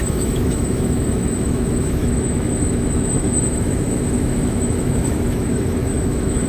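LG Multi V VRF outdoor unit running: a steady low mechanical drone with a faint hum and a thin high whine.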